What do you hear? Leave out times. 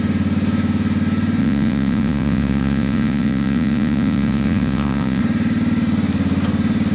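Small air-cooled engine on a grain auger running steadily at close range, loud and even.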